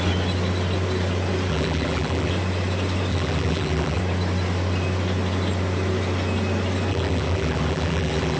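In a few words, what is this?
bulldozer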